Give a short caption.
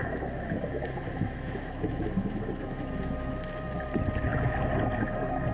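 Underwater sound heard through a dive camera's housing: a steady hum of several held tones over a crackling, rushing water noise.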